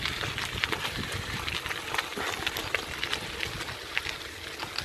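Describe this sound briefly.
Bicycle tyres rolling over a gravel path.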